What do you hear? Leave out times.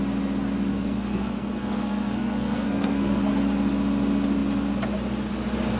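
Excavator's diesel engine and hydraulics running steadily, heard from inside the operator's cab, as the boom lowers a suspended load.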